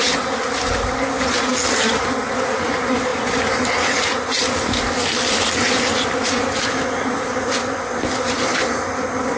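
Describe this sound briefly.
Many bees buzzing in a faint, steady hum as they forage on flowering coffee blossoms, with scattered brief clicks.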